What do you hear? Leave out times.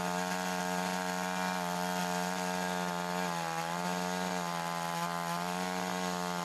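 Gasoline chainsaw cutting through a pine log under load, its engine note held steady as the chain works through the wood.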